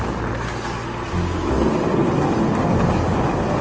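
Wind rumbling on the microphone and rolling road noise while riding a small open vehicle along a road.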